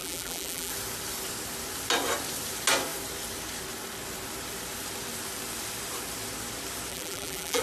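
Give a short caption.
Thin-sliced cheesesteak beef sizzling steadily on a Blackstone steel flat-top griddle.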